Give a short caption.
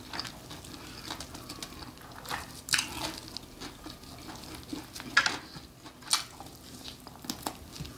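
Close-up eating sounds of jokbal (braised pig's trotters): irregular wet clicks and smacks of chewing, with the rustle and tearing of the meat pulled apart by plastic-gloved hands and light knocks on plastic containers.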